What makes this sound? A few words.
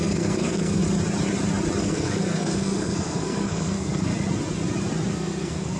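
vehicle engine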